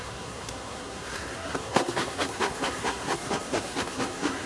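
Bee smoker's bellows pumped repeatedly, a quick even run of puffs starting about two seconds in and lasting nearly three seconds, over the steady hum of honey bees working the open hive.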